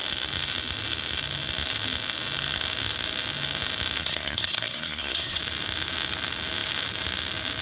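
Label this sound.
MIG welder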